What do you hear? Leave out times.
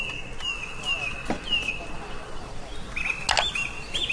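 A songbird calling over and over in short chirps that dip in pitch, with a few sharp taps and soft rubbing as hands sprinkle salt and work seasoning into raw steaks on a wooden board.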